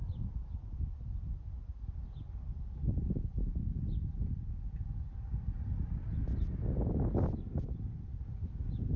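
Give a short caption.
Wind buffeting an outdoor microphone in gusts.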